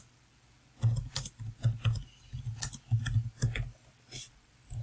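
Typing on a computer keyboard: a couple of keystrokes, a pause of about a second, then a steady run of keystrokes for about three seconds, trailing off into two faint taps.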